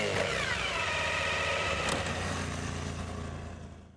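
Motorcycle engine revving. The pitch peaks at the start, falls away over the first second or so, then holds a steady note before fading out near the end.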